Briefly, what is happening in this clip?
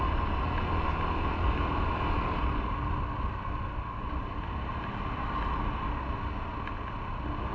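Motorcycle engine running while riding.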